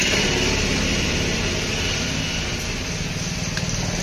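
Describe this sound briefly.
Steady low rumble of a running engine, with a few light clicks over it.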